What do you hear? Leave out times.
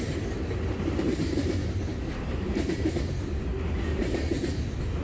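Freight train of tank cars and hoppers rolling past at close range: a steady rumble of steel wheels on rail, with regular clicking as the wheelsets pass over the rail joints.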